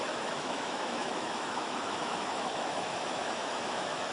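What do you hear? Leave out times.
A waterfall over 20 metres high, its water pouring over the rock lip and rushing down to the pool: a steady, unbroken rushing noise.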